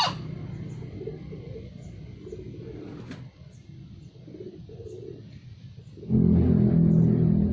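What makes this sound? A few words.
junglefowl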